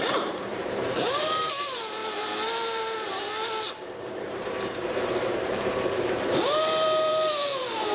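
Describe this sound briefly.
Handheld sanding-disc grinder whining against a brake rotor turning on a brake lathe, putting a non-directional finish on the rotor face.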